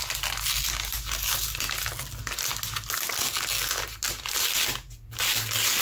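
Brown paper bag crinkling and rustling as hands flatten it and slide a paper tag out of it, a dense run of quick crackles with a short pause about four and a half seconds in.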